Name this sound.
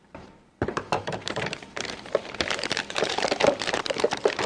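plastic bag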